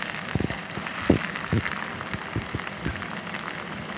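Sliced onions sizzling and crackling in hot oil in a frying pan, with a few short low thumps, the loudest about a second in.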